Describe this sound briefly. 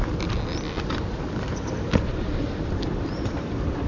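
Steady rushing hiss of volcanic fumaroles venting sulphurous steam, with wind rumbling on the microphone. A few short high chirps and faint clicks come through on top.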